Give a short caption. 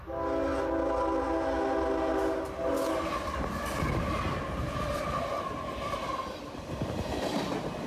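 Freight train's diesel locomotive sounding its horn, a chord of several tones.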